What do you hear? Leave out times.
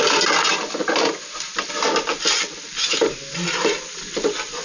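Wood fire crackling under a cooking pot, with scattered knocks, scrapes and splashes from working grain in an aluminium basin of water and stirring the pot.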